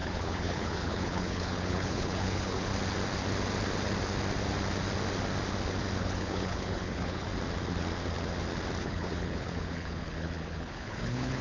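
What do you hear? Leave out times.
RC model airplane's motor and propeller running, heard from a camera on board, with air rushing past.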